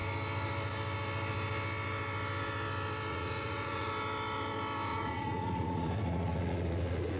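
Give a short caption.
Diesel locomotive's air horn sounding several long blasts, with short gaps between, over the engine's steady low rumble and a regular clicking of the wheels on the rails.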